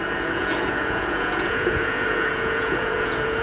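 Stove heating ghee in a karahi: a steady rushing noise with a faint, even hum under it.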